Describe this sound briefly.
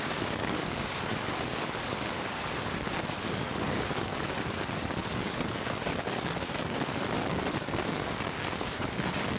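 Road traffic noise with a faint engine whine slowly rising in pitch.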